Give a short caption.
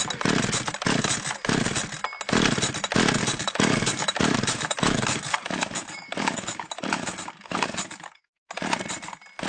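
Two-stroke chainsaw being pull-started over and over, the engine cranking in quick repeated strokes without catching and running. The run of pulls breaks off for a moment a few times: a saw with starting problems.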